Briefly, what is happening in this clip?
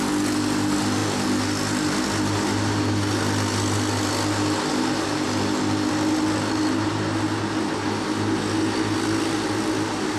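Small engine of a derny pacing motorbike running at a steady pace on a velodrome, its drone holding an even pitch and level throughout.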